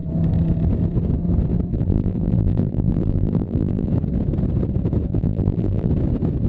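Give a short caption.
1997 Mazda Miata's 1.8-litre four-cylinder engine running hard on a race track, with tyre and wind noise from the open cockpit.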